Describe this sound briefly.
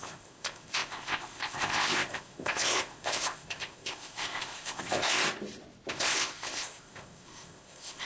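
Book pages being ripped out and torn in half, one after another.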